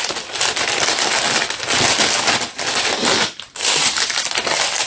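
Thin plastic packaging crinkling and rustling as a chain of small bags of round diamond-painting drills is folded up and pushed back into its wrapper, with a short pause about three and a half seconds in.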